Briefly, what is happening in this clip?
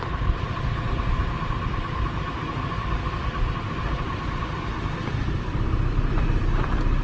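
Toyota 4Runner running and rolling slowly along a dirt road, a steady low rumble, with a couple of faint clicks.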